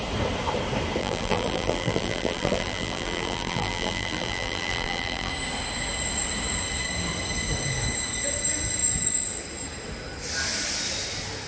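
Stockholm metro train at the platform: several steady high whining tones over a low rumble, fading out around eight and a half seconds in. About ten seconds in comes a burst of air hiss lasting about a second and a half.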